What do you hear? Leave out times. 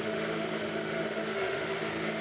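Small Bedini SSG-style pulse motor running at speed, its rotor spinning fast. It makes a steady mechanical hum made of several fixed tones, with no change in speed.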